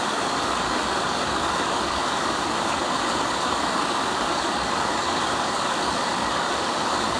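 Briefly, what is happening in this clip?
MSR DragonFly liquid-fuel stove burning white gas, its burner giving a steady hiss.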